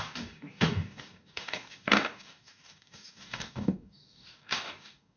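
Irregular rustling and crinkling of plastic packaging in uneven bursts, mixed with a few light knocks: the sound of a bag of flour being fetched and handled.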